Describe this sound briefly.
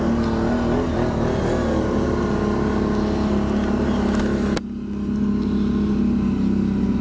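V-twin ATV engine running steadily under throttle, its pitch wavering a little as the revs rise and fall.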